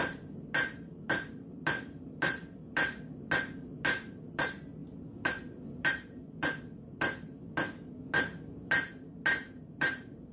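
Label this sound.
hammer and anvil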